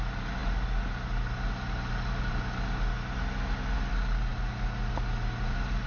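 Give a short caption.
Motor vehicle engine running steadily with a low hum, its pitch shifting slightly now and then.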